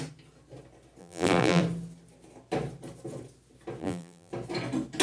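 Metal clinks and scrapes as a brake spring, bushing and brake arm of a John Deere 42-inch mower deck's spindle brake are worked into place by hand on the steel deck, with two louder clunks, about one and a half seconds in and just before the end.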